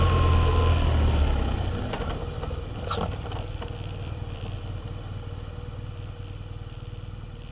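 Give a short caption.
Wind and road noise from a vehicle rolling downhill, with a high whine sliding down in pitch as it slows.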